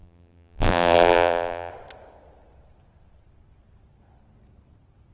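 A single .357 Magnum shot from a 2.5-inch Smith & Wesson Combat Magnum (Model 19) revolver firing a 158-grain load, about a second in; the loud report echoes and dies away over about a second. A sharp click follows about a second after the shot.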